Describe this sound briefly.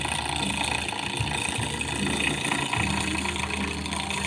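Powered hammering handpiece rapidly tapping a monel ring's surface, a fast, steady metallic chatter, as it stamps a hammered 'ketokan' texture into the metal.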